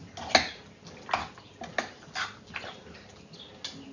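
Marinated chicken and its sauce being stirred together in a pan: soft, wet squelches at irregular moments, about half a dozen in all.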